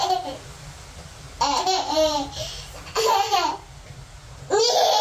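A toddler laughing in four high-pitched bursts, about one every second and a half.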